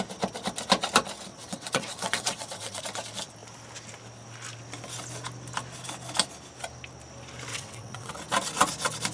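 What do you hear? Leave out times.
A metal scraper scraping old sealant, softened with WD-40, off the RV's exterior wall around the city water inlet.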